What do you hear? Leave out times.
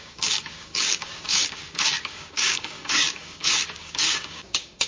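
A hand ratchet clicking as a bolt is tightened.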